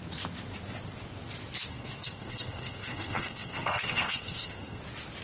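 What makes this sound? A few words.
paper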